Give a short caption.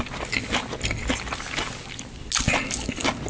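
Close-miked eating of sauced makguksu (buckwheat) instant noodles: slurping the strands and chewing them, wet mouth sounds with many sharp smacks and clicks.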